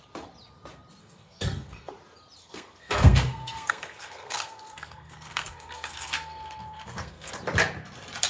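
A door thudding shut a little under three and a half seconds in, amid clicks, knocks and rustling from a handheld phone being carried.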